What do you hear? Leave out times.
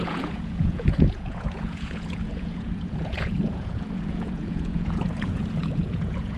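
Splashing steps through shallow seawater, over a steady low hum and wind on the microphone.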